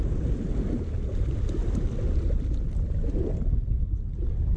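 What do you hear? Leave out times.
Wind buffeting the microphone, a loud steady rumble, over water washing against the rocks, with a few faint clicks from footing on the rocks.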